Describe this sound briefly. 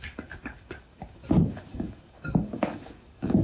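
Silicone spatula folding egg-yolk batter into meringue in a glass bowl.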